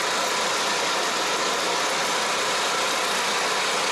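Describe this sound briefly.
Engine of a ride-on pesticide sprayer running steadily under way, with the hiss of the spray running over it.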